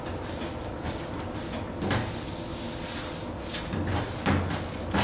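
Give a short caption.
Gingerbread dough being kneaded by hand on a stainless steel worktop.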